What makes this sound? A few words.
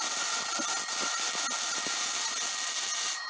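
welder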